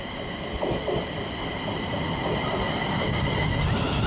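ScotRail Class 380 electric multiple unit approaching along the platform, its running noise growing steadily louder, with a steady high whine throughout. A couple of brief knocks sound about half a second in.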